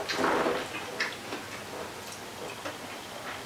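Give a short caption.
Close-up chewing of crispy fried dried anchovies (dilis): irregular crunchy clicks and wet mouth noises.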